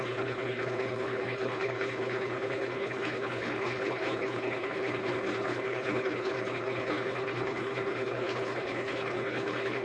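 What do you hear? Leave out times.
Butterfly electric sewing machine running at a steady speed as it stitches fabric, with a fast, even stitching rhythm.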